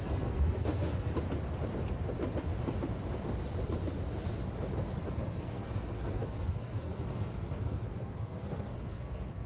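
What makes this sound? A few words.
train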